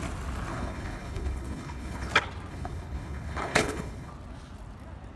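Longboard wheels rolling on rough asphalt with a steady low rumble, which fades near the end. Two sharp clacks of the board hitting the pavement come about two and a half seconds in and again just before four seconds.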